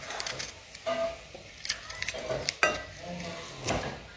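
A kitchen knife cutting the core out of a green bell pepper over a ceramic plate: faint, scattered clicks and taps of the blade and pepper against the plate.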